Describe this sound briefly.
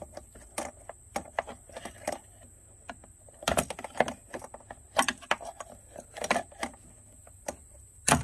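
Flathead screwdriver prying at a hose clamp on a truck's coolant hoses, metal and plastic clicking and scraping in irregular taps.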